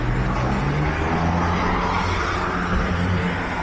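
Street traffic, with a vehicle engine running close by, its low hum shifting in pitch, and a short thump about three seconds in.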